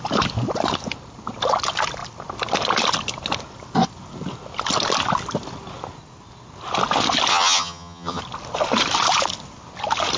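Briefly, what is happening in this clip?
Rubber boots stepping and sloshing through a shallow puddle of liquid mud, each step a wet splash or squelch at an uneven pace.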